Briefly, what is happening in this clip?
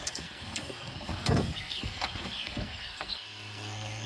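Gear being handled.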